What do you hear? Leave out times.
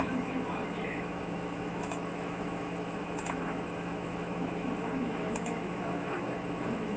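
Computer mouse clicking over a steady electrical hum and hiss.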